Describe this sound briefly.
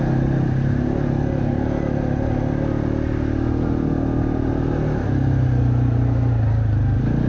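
ATV's single-cylinder four-stroke engine running under way, its pitch rising and falling several times as the throttle is opened and eased.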